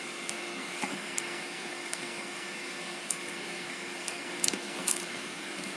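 Scattered computer mouse clicks, about nine short sharp clicks with the loudest pair a little past halfway, over a faint steady hiss and thin hum.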